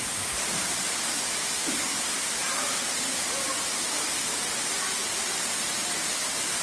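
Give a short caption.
Steady, even rushing background noise with no rhythm or pitch, the kind made by falling water.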